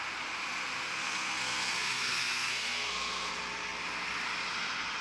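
Road traffic passing at speed: the rushing noise of car tyres and engines, swelling about two seconds in and then easing off.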